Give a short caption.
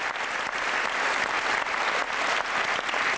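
Crowd applauding.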